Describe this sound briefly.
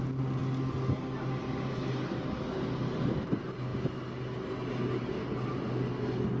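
Historic streetcar running along its track, heard from inside the wooden car: a steady low hum under a constant rattle of the body and wheels, with a few short knocks over the rails.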